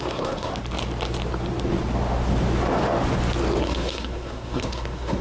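Clear plastic packaging crinkling and rustling as it is handled, with small scattered clicks and a louder rustle about three seconds in, over a faint steady low hum.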